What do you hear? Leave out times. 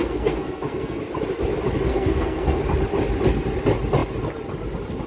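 Passenger train running along the track: a steady rumble of wheels on the rails, with scattered clicks and knocks from the running gear and rail joints.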